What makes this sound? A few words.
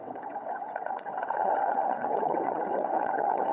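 scuba bubbles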